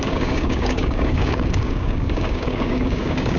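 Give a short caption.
Mountain bike descending a rocky dirt trail: wind rumbles on the action camera's microphone while the tyres roll over stones and gravel, with frequent sharp rattles and clicks from the bike over the bumps.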